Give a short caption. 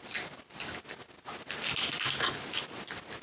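Cooked snow crab legs being snapped and pulled apart by hand: scattered sharp cracks of shell.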